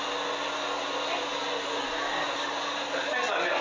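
Steady whooshing background noise with a faint hum. Muffled voices come in near the end with a single click.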